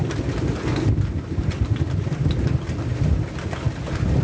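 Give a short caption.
Steady rain falling on a metal roof and wet ground.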